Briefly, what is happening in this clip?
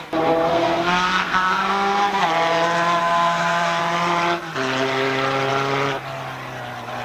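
Formula 3 racing cars' four-cylinder engines at high revs on a hillclimb, the engine note held steady and stepping in pitch at each gear change.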